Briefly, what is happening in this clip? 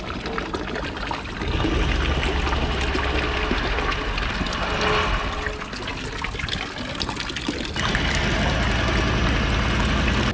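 City street traffic with a truck rumbling past.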